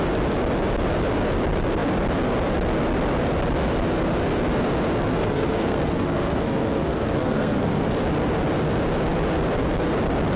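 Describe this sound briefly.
Dirt bike engine running hard at speed, mixed with wind rushing over the microphone, loud throughout.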